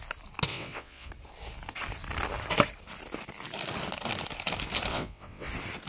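Plastic crinkling and rustling in irregular crackles as a beehive's clear plastic cover sheet is peeled back and a plastic-wrapped feed patty is handled and laid on the frames.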